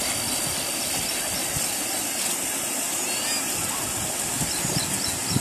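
Steady high-pitched outdoor hiss with a few faint high chirps.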